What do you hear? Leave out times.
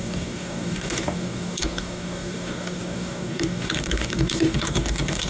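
Typing on a computer keyboard.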